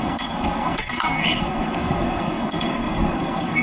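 Spoon clinking against a glass bowl while stirring chicken pieces into a yogurt and spice marinade: a few sharp clinks, the loudest pair about a second in, with a short ring after one of them.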